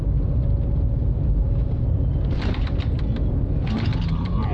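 Loud, steady low rumble of the Shanghai maglev train's cabin at speed, with a few sharp knocks about two and a half seconds in and again near four seconds.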